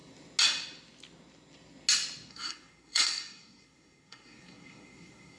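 Metal spoon clinking against a ceramic plate while scooping up rice: three sharp, ringing clinks about a second apart, with a lighter scrape between the second and third.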